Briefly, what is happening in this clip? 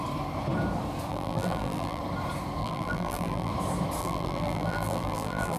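Inside a Kawasaki–CRRC Sifang C151B metro train car running between stations: a steady rumble of wheels on rail with scattered clicks and a held whine.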